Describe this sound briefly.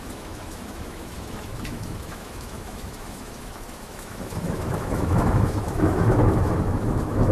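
Steady rain with two long rolls of thunder.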